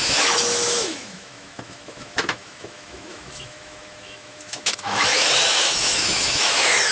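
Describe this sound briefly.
Power saws cutting pine boards.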